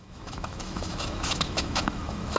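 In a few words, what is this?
tennis racket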